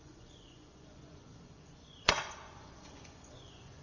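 Pneumatic antenna launcher firing once about two seconds in: a single sharp pop of released compressed air that trails off briefly, sending a projectile with fishing line over the treetops.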